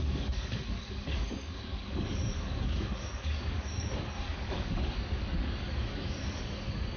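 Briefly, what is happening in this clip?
Passenger train coaches running on a curve, heard from aboard: a steady low rumble of wheels on rail with a high wheel squeal coming and going.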